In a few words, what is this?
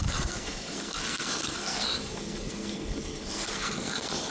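thump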